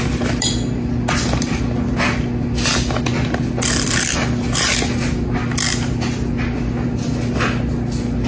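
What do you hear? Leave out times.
Hand ratchet wrench clicking in short, uneven runs as bolts are tightened on the top plate of an air suspension bag.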